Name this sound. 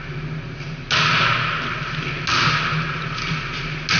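volleyball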